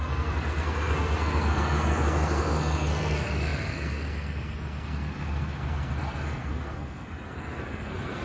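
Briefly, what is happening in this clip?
A convoy of tractors driving past on a road, their diesel engines running with a deep, steady drone.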